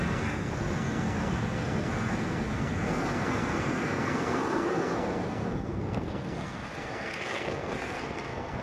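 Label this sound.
jet engine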